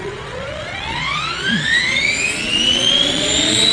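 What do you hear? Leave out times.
Radio-controlled 500-size scale BO-105 helicopter with a four-blade main rotor spooling up.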